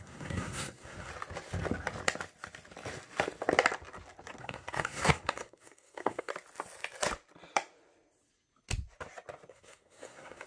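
Clear plastic toy packaging crinkling and crackling in irregular bursts as it is handled and picked open. About three quarters of the way through it goes briefly quiet, then a sharp click and more crinkling follow.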